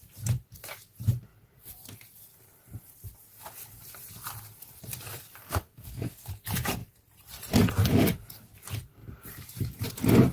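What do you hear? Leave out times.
Slime with foam beads being kneaded, squeezed and folded by hand in a glass dish: irregular sticky crackles, squelches and small pops, some louder than others.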